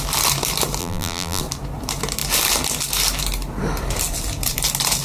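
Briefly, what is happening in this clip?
Clear plastic bags around squishy toys crinkling as fingers handle and squeeze them, an irregular run of crackles.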